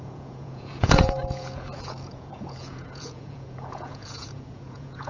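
Small electric trolling motor running with a steady low hum, broken about a second in by one loud, sharp knock that rings briefly.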